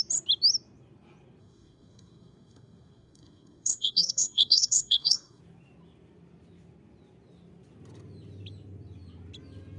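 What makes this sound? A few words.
tit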